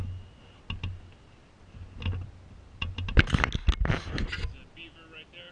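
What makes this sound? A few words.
boat motor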